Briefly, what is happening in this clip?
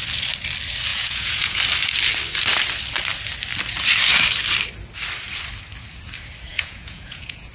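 Leaves and vines rustling and crinkling as garden plants are handled close to the microphone, with scattered sharp clicks and snaps.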